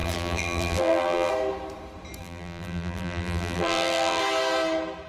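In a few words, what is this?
train horn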